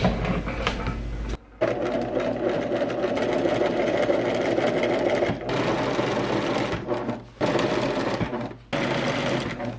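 Pfaff Tiptronic 6232 electric sewing machine stitching fabric at a steady speed, stopping briefly a few times and starting again.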